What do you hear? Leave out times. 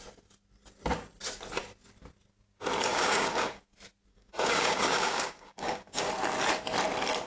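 A 3D-printed plastic scale model of a Toyota 22RE engine being handled and turned over in the hands: irregular stretches of plastic rubbing and rattling, broken by short quiet gaps.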